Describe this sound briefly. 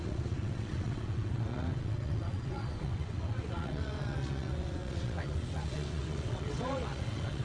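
Street traffic with motorbike engines running as a steady low rumble.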